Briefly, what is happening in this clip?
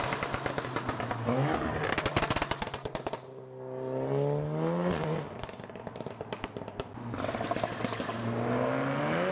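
Performance car engines revving and accelerating hard, their pitch climbing and dropping with throttle and gear changes.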